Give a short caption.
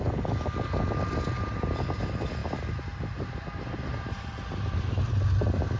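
CSX diesel freight locomotive running past at the head of a double-stack container train, with a steady low engine rumble.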